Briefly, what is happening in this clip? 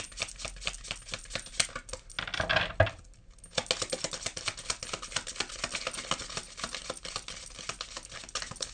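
A deck of Kipper fortune-telling cards being shuffled by hand: a long run of fast, crisp card flicks broken by a few short pauses, with a few louder slaps along the way.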